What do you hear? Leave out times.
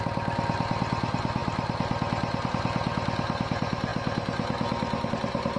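1967 Liner Bros. belt-driven piston air compressor with a 5 hp electric motor running steadily, the pump chugging in a fast, even beat under a steady high whine.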